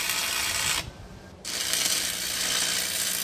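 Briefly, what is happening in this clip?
Electric arc welding with a Lincoln 225 stick welder on steel tube.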